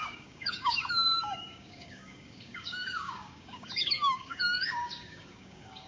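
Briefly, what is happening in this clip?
Black-naped oriole (kepodang) calling.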